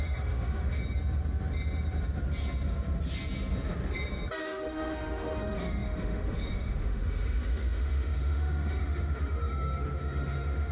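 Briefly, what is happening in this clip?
Diesel locomotive approaching.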